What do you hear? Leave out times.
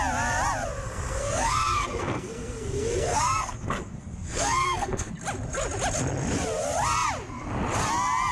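ImpulseRC Apex FPV quadcopter's brushless motors and propellers whining, the pitch sweeping up and down again and again with the throttle, over a low rumble.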